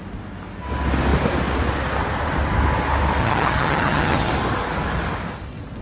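Road traffic: a vehicle passing close by, its tyre and engine noise swelling about half a second in and fading away near the end.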